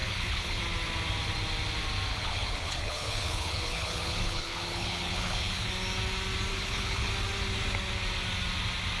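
Rotax Max 125 single-cylinder two-stroke kart engine at high revs, heard close up from on board. Its pitch sags for a few seconds, climbs again, then sags and climbs once more as the kart goes through the bends.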